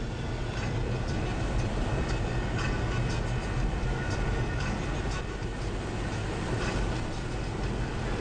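A steady, loud low rumble with a faint hiss above it and no distinct events.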